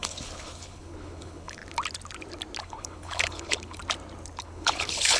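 Small splashes and trickling as a crucian carp is let go by hand into shallow water at the shore, the splashes coming more often and louder toward the end.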